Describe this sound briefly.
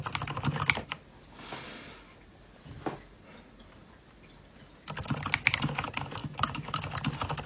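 Typing on an Emstone Groove T87A tenkeyless mechanical keyboard fitted with Gateron silent brown switches: a quick, dense run of keystrokes.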